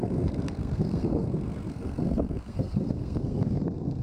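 Bicycle rolling fast over rough, cracked asphalt: a steady rumble from the tyres and frame with irregular small knocks and rattles, mixed with wind noise on the microphone.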